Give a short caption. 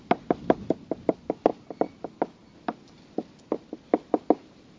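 A small hammer taps the wooden mahogany transom and hull planks of an old wooden boat.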